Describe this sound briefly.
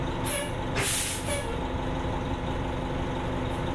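Detroit Diesel Series 50 diesel engine of a 1989 Gillig Phantom transit bus running at a steady speed. Short hisses of air brakes come several times.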